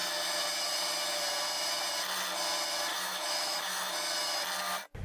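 Drill press running, its twist bit boring through an aluminium bar: a steady grinding hiss of the cut over the motor's low hum. It cuts off suddenly near the end.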